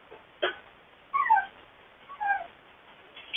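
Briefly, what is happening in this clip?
Young puppies whimpering.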